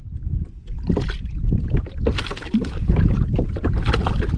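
Wind buffeting the camera microphone in a steady low rumble, with irregular splashes and slaps of water at the kayak's side.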